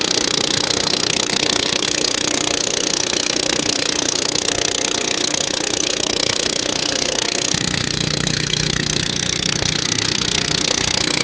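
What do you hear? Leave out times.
Predator 301cc single-cylinder four-stroke engine running steadily at speed, driving a Little Wonder walk-behind blower's fan, with a loud rush of air blowing leaves. The tone of the engine and air shifts a few times but never drops out.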